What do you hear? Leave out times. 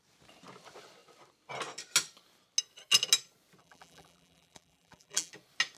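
Steel dado blades and arbor wrenches clinking and clattering on a table saw arbor as the arbor nut is fitted and tightened with two wrenches. Scattered sharp metal clicks.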